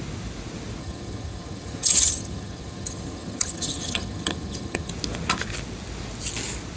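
A small plastic macaron-shaped container being handled and opened: a short scraping rustle about one and a half seconds in, then a few sharp plastic clicks as the lid comes free.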